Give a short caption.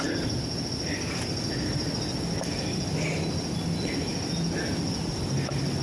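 Insects droning steadily at a high pitch, with a few faint clicks and rustles scattered through.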